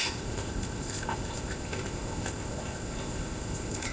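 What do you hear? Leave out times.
Forks clinking and tapping on plates as people eat: a handful of separate sharp clinks.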